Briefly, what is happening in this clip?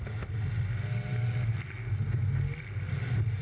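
Demolition derby car's engine running loud through open exhaust pipes that stick straight up through the hood, revving up and falling back again and again as the car moves about.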